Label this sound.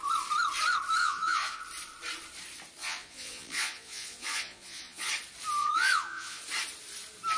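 cow milking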